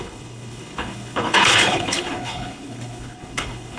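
Oven door of an electric range opened and the metal oven rack and springform pan handled: a click at the start, a metal clatter a little under two seconds in, which is the loudest sound, and another knock near the end.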